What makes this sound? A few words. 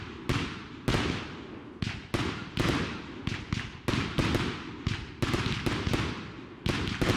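fireworks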